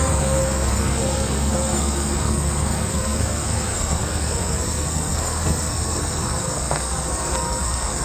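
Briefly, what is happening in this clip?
Steady insect chirring, crickets or similar, with a motor vehicle passing.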